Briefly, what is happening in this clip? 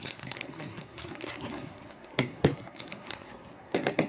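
Clear plastic parts bags crinkling as they are handled and opened, in irregular bursts.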